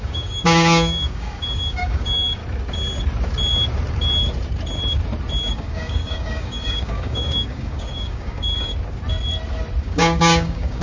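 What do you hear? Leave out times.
Bus engine and road rumble heard from the driver's cabin, with the horn sounding in short blasts.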